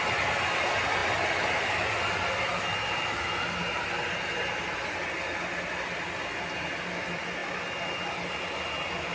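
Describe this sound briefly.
Small electric water pump running steadily, pumping into a pressure tank: a constant motor hum with a thin, steady high whine.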